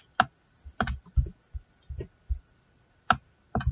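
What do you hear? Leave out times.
About a dozen faint, sharp clicks and light taps at irregular intervals, close to the microphone, in the manner of keys or a mouse being clicked. A faint steady high hum runs under them.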